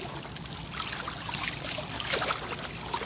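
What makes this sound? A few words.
water splashing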